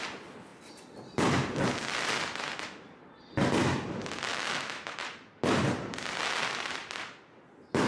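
Fireworks cake with 30 mm tubes firing: four loud bangs about two seconds apart, each followed by crackling that fades away.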